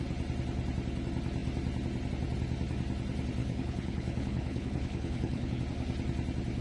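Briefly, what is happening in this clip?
Boat engine running steadily at one low, even pitch.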